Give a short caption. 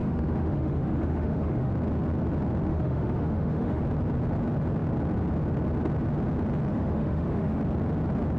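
Steady cabin noise of a jet airliner in flight, heard from a window seat: a loud, even rush of engines and airflow, heaviest in the low range.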